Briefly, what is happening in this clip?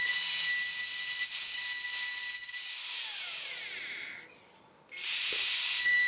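Compact trim router running at high speed with a steady high whine while its bit cuts into wood, routing out dovetail waste.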